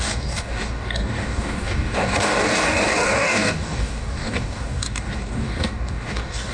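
Thick freezer frost being scraped, with a louder continuous scrape about two seconds in that lasts a second and a half, and small crackles and clicks of breaking ice around it.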